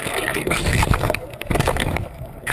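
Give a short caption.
Muffled churning water and bubbles heard from inside a submerged GoPro housing as it tumbles in breaking surf after a kayak capsize, with many irregular knocks and thumps.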